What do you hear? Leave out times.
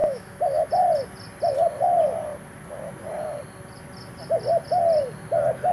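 Spotted dove cooing.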